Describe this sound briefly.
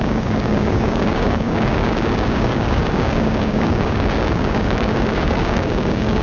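Camera drone's propellers and motors running steadily in flight, a constant buzzing hum heard close up from the drone's own camera, with wind noise on the microphone.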